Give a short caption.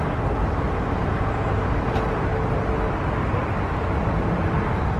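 Steady low jet rumble of a Boeing 777 on final approach with its landing gear down.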